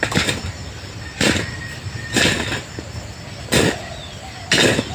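Hand hoe chopping into soil in a steady rhythm, one short thud about every second, five or six strikes in all.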